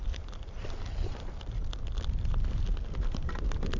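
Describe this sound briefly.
Small kindling fire of conifer twigs just catching, with irregular sharp crackles and snaps, and twigs rustling as sticks are laid on by hand.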